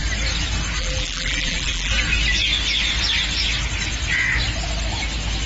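Small birds chirping faintly in the background: scattered short calls, with a quick run of rapid chirps about halfway through.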